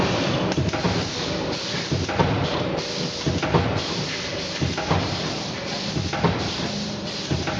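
Automatic fan guard spot welding machine in its working cycle: a steady mechanical clatter with bursts of hiss, broken by sharp clacks about every second and a half as each radial wire is fed, cut and spot-welded onto the ring.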